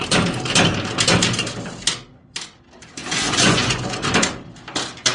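Coins clinking and clattering inside a coin pusher arcade machine as a coin is dropped in and the sliding shelves push the pile, an irregular string of clicks and clacks.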